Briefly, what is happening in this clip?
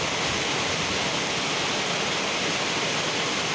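Heavy rain falling steadily on wet asphalt pavement, a dense, even hiss of drops splashing.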